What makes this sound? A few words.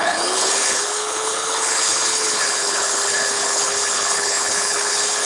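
circular saw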